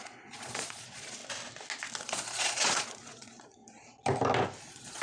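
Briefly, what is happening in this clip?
A mailing envelope being torn open by hand, and the plastic wrapping of its contents crinkling as they are pulled out, in irregular bursts of tearing and rustling.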